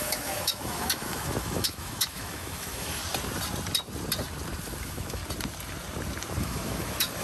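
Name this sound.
wok spatula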